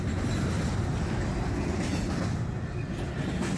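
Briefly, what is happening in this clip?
Double-stack intermodal freight train's loaded well cars rolling past: steady loud rumble and clatter of steel wheels on the rails.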